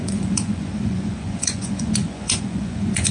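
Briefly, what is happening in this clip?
Small, sharp metal clicks at irregular intervals as a steel hook pick probes and taps in the pin holes of a Ruko 600 cylinder's brass plug.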